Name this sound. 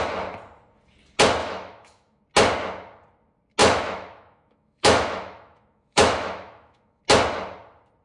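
pistol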